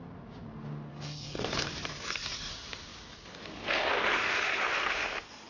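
Trials bike coming down off a rubble pile about one and a half seconds in: sharp knocks of tyres and frame on broken concrete and brick, with loose debris clattering and crackling. Later a loud, even rush of noise lasts about a second and a half and cuts off suddenly.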